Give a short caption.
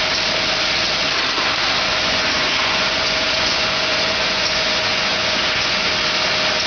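Automatic eye-drop filling machine running.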